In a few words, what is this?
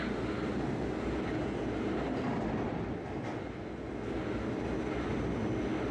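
straddle carrier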